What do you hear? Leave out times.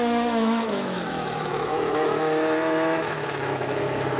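Open-wheel single-seater racing car's engine accelerating.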